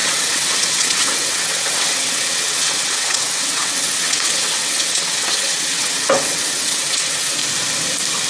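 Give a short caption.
Rice and red sauce sizzling in an electric hot-plate pan.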